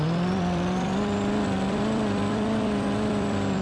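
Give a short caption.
Off-road engine noise.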